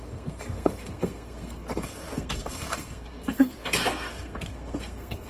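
Eating sounds: chewing of fried plantains with small mouth clicks and smacks, and a paper napkin rustling, most plainly just after three and a half seconds in.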